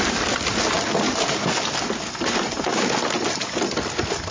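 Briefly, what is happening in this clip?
Continuous scratching, rustling and clicking as a mesh trap is handled and emptied into a plastic crate holding small live animals.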